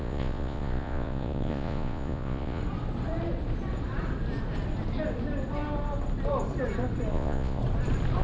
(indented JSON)
{
  "title": "Chiayi Station, Taibao City, Taiwan - walking in the Station",
  "date": "2017-04-18 08:17:00",
  "description": "In the station, From the station platform to the station hall",
  "latitude": "23.46",
  "longitude": "120.32",
  "altitude": "14",
  "timezone": "Asia/Taipei"
}